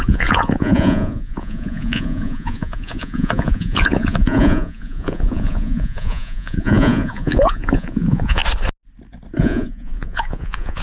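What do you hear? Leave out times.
Underwater noise picked up through a camera's waterproof housing: water gurgling and sloshing against it as the diver swims, with a steady low rumble and scattered clicks and crackles.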